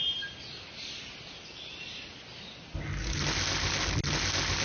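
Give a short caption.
Fine sand and cement pouring from a small cup into a toy cement mixer's drum.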